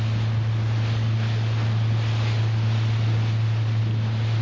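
Boat engine running with a steady, even low hum, with the sea washing around and wind buffeting the microphone.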